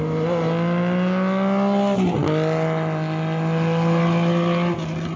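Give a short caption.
An engine accelerating and rising slowly in pitch.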